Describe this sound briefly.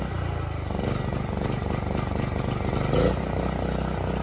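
Briggs & Stratton Vanguard engine of a Coleman Powermate Pro Gen 5000 generator running steadily with its air filter off, on its first sustained run after the carburettor was cleaned.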